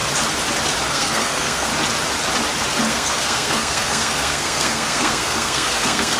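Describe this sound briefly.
Heavy rain falling steadily: a dense hiss with many separate drops striking a surface.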